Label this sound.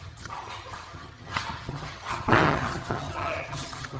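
strap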